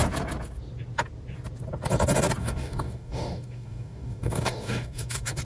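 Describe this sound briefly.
Hand sanding of a small plastic figure part.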